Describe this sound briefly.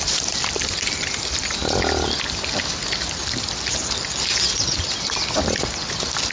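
Pigs grunting while a sow and her piglets root in loose soil.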